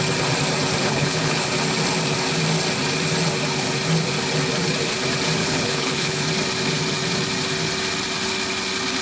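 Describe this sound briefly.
Chinese mini lathe, driven by a three-phase motor on a variable frequency drive, running steadily while a tool faces off the rough-sawn end of a hard steel bar. A constant high whine runs throughout.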